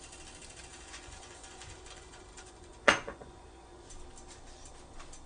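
Small kitchen handling noises on a countertop: light scattered clicks and one sharp clack about two and a half seconds in, over a low steady hum.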